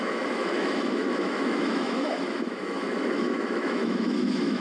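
Steady rushing wind noise on an outdoor microphone, with no distinct events.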